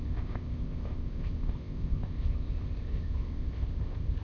淡水區新生里, New Taipei City - Sitting on the river bank
Sitting on the river bank, Ambient sound, Footsteps